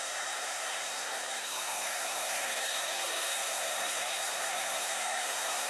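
Handheld grooming blow dryer running steadily, blowing air over a long-haired cat's coat, a little louder from about one and a half seconds in.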